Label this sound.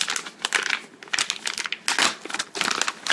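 plastic bag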